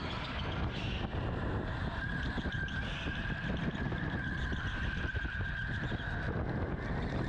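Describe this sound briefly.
OTL Storm electric go-kart's motor whining at speed, its pitch rising and falling as the kart speeds up and slows for the corners, over steady tyre and rushing noise from the kart scrubbing through turns on a concrete floor.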